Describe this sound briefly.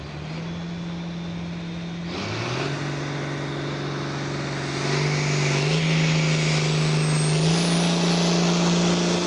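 Pulling tractor's engine at full throttle during a pull.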